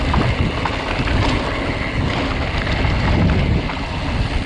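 Wind rushing over the action camera's microphone as a full-suspension mountain bike rolls down a bumpy dirt singletrack, with a steady low rumble from the tyres and scattered small clicks and rattles from the bike.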